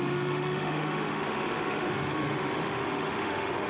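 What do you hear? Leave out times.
Farm tractor engine revving under load as it drags a rear leveling blade through loose soil.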